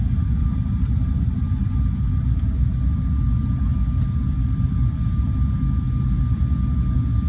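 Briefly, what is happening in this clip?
Steady airliner cabin noise during the descent to land.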